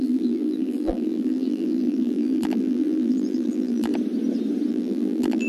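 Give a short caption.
Muffled, steady stadium crowd ambience.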